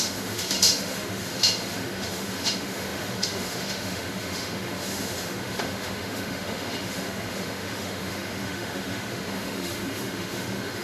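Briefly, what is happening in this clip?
Wooden spatula stirring frying peanuts and dried anchovies in a wok, scraping and knocking against the pan.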